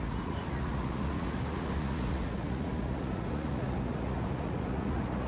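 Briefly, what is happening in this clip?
Steady rush of ocean surf on a sandy beach, with wind buffeting the microphone.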